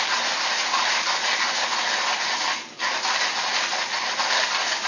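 Coffee beans being crushed in the burrs of an Orphan Espresso LIDO3 manual hand grinder set fine for espresso, its crank turned steadily, a continuous crunchy grinding with a brief break about three seconds in.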